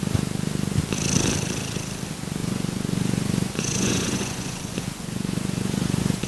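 Domestic cat purring steadily and faintly, the purr swelling and easing with its breathing about every two and a half seconds.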